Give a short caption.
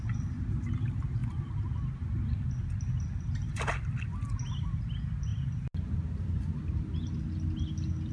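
Bare feet splashing through shallow water in flooded grass, with a few sharp splashes standing out over a steady low rumble.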